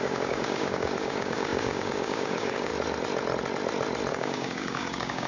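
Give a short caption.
Small Stihl top-handle two-stroke chainsaw pull-started, catching straight away and running loudly and steadily.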